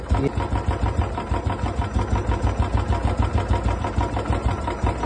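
Royal Enfield Classic 350 Twinspark single-cylinder engine idling with a loud, quick, even clatter, before its engine rebuild. The noise is described as a 'khatar-pitar' rattle, like someone playing tabla inside the engine. It cuts off suddenly near the end.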